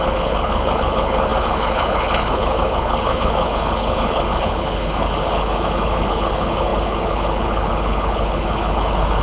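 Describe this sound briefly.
DB class 294 diesel shunting locomotive idling steadily, a constant engine drone with a low hum.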